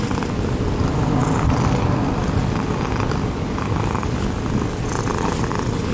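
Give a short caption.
Domestic cat purring faintly and steadily while its head is stroked.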